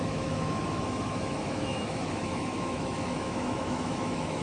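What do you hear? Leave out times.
Diesel engines of heavy tipper trucks running steadily under load as they tow a very heavy multi-axle trailer: a continuous broad rumble with a steady whine over it.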